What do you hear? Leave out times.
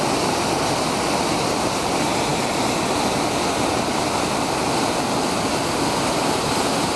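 Waterfall with a drop of about five to six metres and about ten metres across, its white water pouring steadily over rock ledges in an even, unbroken rush.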